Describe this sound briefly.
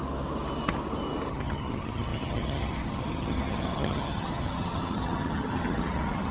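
Road traffic passing on a wide road: a steady low rumble.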